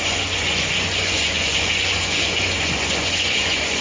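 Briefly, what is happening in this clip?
Hard rain falling steadily as an even hiss, heard from behind a window pane, with scattered taps of single drops.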